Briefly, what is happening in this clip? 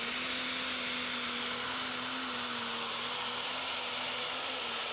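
Pro Stock pulling tractor's turbocharged diesel engine running flat out under load.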